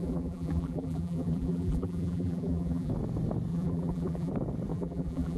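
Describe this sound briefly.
Motorcycle engine running steadily under way, with wind buffeting the microphone and scattered short clicks throughout.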